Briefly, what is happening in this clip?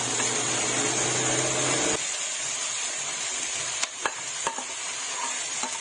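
Food sizzling in a granite-coated nonstick frying pan while a plastic slotted spatula stirs and tosses it, with irregular scrapes and taps of the spatula against the pan over the steady sizzle.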